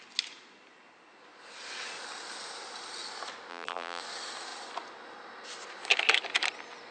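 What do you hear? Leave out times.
Clicks, scrapes and rustling of small objects being handled in a small room, in irregular bursts.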